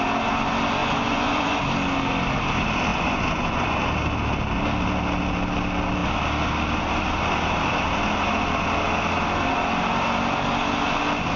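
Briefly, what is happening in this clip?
Street stock race car's engine running hard under racing load, heard from inside the car.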